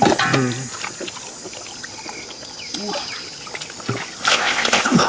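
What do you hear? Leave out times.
Shallow muddy water splashing and trickling as bare hands grab at catfish flopping in it.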